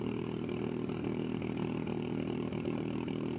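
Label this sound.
ATV engine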